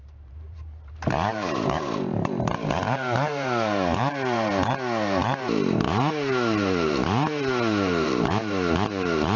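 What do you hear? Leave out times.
Large two-stroke chainsaw, a '2100', running at wide-open throttle before its carburettor is tuned.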